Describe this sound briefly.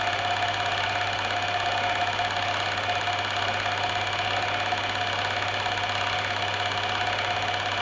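Steady mechanical running sound, a whirring drone with several fixed tones that does not change.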